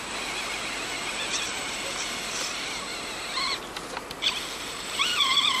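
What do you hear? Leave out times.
Axial radio-controlled crawler's electric motor and geartrain whining in repeated throttle bursts, the pitch rising and falling with each burst and cutting off between them. The truck lies on its side in a snowbank and makes no headway.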